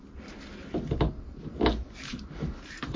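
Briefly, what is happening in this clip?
Scattered metal clunks and clicks as a Kubota BX1500's tie rod end is set into the steering knuckle arm by hand.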